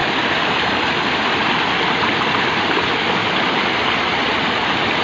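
Steady rushing of flowing water in a drainage ditch, an even hiss with no breaks.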